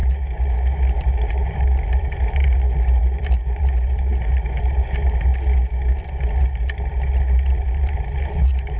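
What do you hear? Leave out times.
Ride noise from a fatbike climbing a snow-covered gravel road: a loud, steady low rumble of the knobby fat tyre rolling over snow, picked up through the bike-mounted camera, with faint small ticks throughout.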